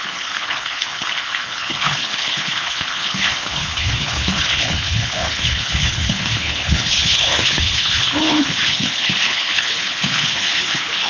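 Chicken pieces and potatoes frying in hot oil in a metal kadai: a steady sizzle. From about three and a half seconds in, a metal spatula turns them over, scraping against the pan.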